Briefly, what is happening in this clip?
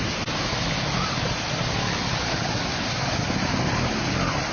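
Classic pre-1965 trials motorcycles picking their way up a rocky stream bed, engines blipped and revved.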